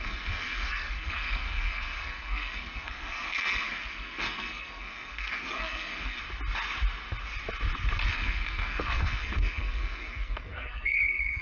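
Ice hockey play heard from a player-worn camera: skate blades scraping on the ice, with several sharp stick or puck knocks, the loudest about nine to ten seconds in. Near the end a referee's whistle blows briefly, stopping play.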